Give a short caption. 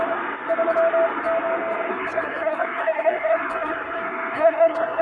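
Hand-sent Morse code from a straight key, heard as a steady beep keyed into short and long pieces over shortwave-style static hiss with fading added. It spells out the preamble of a ship's radiotelegram in English-letter Morse: message number, ship's name, coast-station call sign, word count and time.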